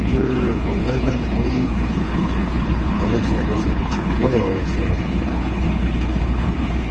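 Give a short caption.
Steady low mechanical hum from the running Carrier gas pack.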